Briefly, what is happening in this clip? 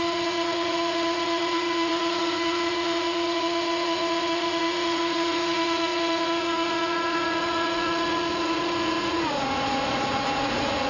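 The Sky Surfer RC plane's electric motor and propeller whine steadily at one high pitch over a rush of air, heard from a camera on the plane itself.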